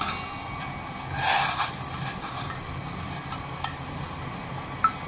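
Superworms tipped from a metal bowl into a pot of boiling water: a brief splash and rattle about one and a half seconds in, then a few light taps of chopsticks on metal near the end, over a steady low hum.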